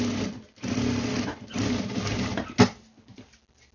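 Jack industrial sewing machine stitching faintly in three short runs, with a single sharp click near the end of the third and nothing after it.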